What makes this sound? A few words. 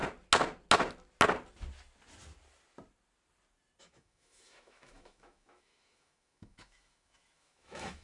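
wooden dowel joint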